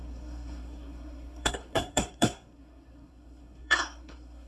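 A measuring cup knocked four times in quick succession against the rim of a stainless steel mixing bowl, tapping out the last of the cream, then one more sharp clink about four seconds in.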